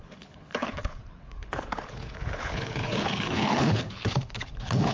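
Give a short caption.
Skateboard on street asphalt.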